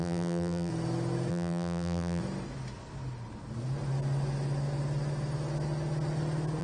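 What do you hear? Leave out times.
The 1970 Dodge Charger's 383 four-barrel V8 is heard from inside the cabin while driving, running steadily with its note slowly rising.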